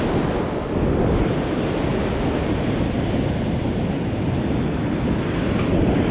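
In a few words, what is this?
surf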